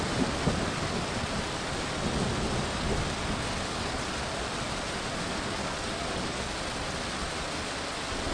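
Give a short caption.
Heavy rain pouring down steadily, a dense even hiss.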